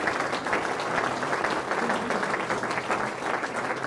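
Audience applauding, dense and steady clapping that begins to thin out near the end.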